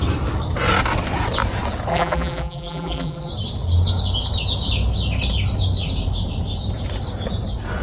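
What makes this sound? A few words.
bird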